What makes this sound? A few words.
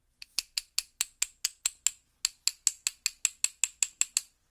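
paintbrush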